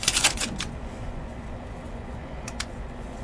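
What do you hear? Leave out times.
Trading cards being handled and flipped through.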